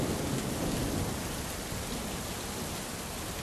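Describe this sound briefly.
Steady rain falling on a canopy of young beech leaves, an even hiss.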